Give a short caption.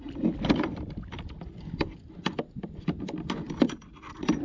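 Repeated clicks and knocks of gear being handled against a plastic fishing kayak's hull and side tray, over wind rumble on the microphone. Later comes a longer stretch of hissing noise.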